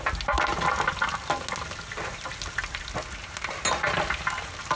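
Whole spices and mustard seeds frying in a large aluminium wok, with a crackling sizzle and scattered sharp pops and clicks as garlic cloves drop into the pan.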